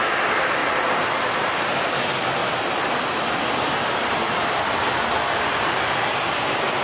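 Artificial indoor rain falling steadily onto a shallow pool and rock surfaces: a dense, even hiss of water that holds the same level throughout.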